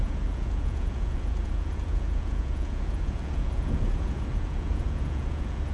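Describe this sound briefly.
Steady low road rumble of a car driving at speed: tyre noise and engine, heard from inside the car.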